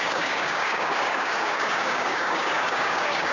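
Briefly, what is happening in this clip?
Audience applauding.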